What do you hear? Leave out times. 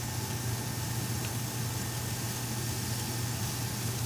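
Steak bites frying in a hot nonstick frying pan, a steady sizzle.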